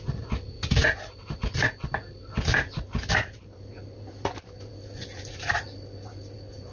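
Chef's knife cutting onion on a wooden chopping board: about six sharp knocks of the blade hitting the board in the first four and a half seconds, then fainter handling and rustling.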